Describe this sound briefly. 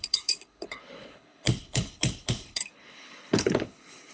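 Hammer blows on a brass drift driving a ball bearing's outer race down into a cast aluminium milling-attachment housing to seat it.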